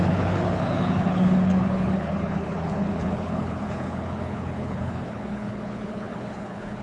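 A steady engine drone with a low hum, coming in abruptly just after the start and slowly fading away.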